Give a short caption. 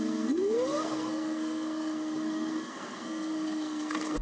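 Vehicle running.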